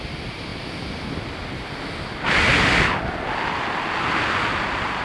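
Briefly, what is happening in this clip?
Wind rushing over the microphone during a parachute descent under an open canopy.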